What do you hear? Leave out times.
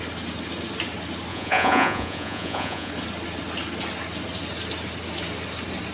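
Masala-coated pomfret sizzling in mustard oil on a hot tawa. The steady hiss starts as the fish is laid down.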